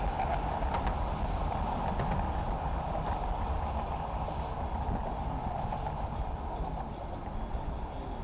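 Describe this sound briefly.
Steady road and wind noise from a vehicle travelling at speed, with a constant mid-pitched hum.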